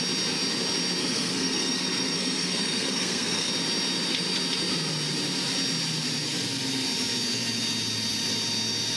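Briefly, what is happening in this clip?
Four Allison T56 turboprop engines of a Lockheed C-130T Hercules running while it taxis, heard from inside the cargo hold through the open rear ramp: a steady high turbine whine over a low propeller drone.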